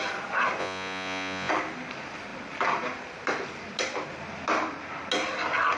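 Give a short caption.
Metal spoon stirring and scraping pieces of beef tripe in a frying pan, over a steady sizzle.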